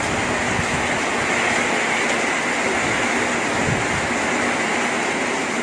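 Strong cyclone wind with heavy rain, a steady rushing hiss that neither builds nor breaks.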